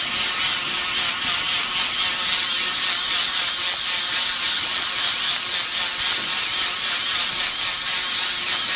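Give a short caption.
LEGO Mindstorms electric motor and plastic gear train whirring steadily.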